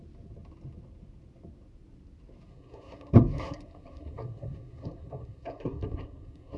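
A small boat's hull bumping against a rocky shore, with one hard thump about halfway through and then several lighter knocks and scuffs as a man shifts his feet on the bow deck.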